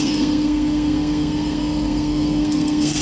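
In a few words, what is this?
sewing machine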